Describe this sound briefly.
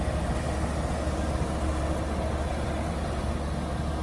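Kubota ER112 combine harvester's diesel engine and threshing machinery running steadily while cutting rice, growing gradually fainter as the machine moves away.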